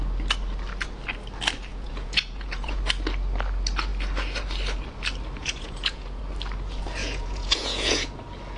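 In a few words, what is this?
person chewing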